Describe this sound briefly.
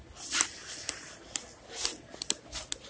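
Irregular small clicks and rustles, the handling noise of a phone being carried and moved while filming.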